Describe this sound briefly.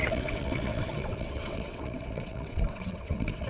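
Muffled underwater water noise picked up by a camera below the surface.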